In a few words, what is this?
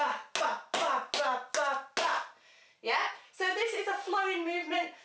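tap shoes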